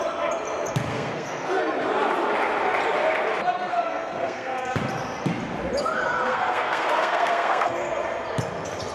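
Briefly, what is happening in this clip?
Live indoor futsal play: the ball thuds as it is kicked and bounces on the hardwood court, under continual shouting voices echoing in a large sports hall.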